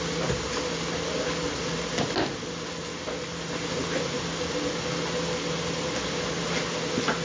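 Onions and mushrooms cooking in a flour roux in a skillet, with light scraping and clicks of a silicone spatula against the pan and one sharp tap about two and a half seconds in. A steady hum and hiss runs underneath.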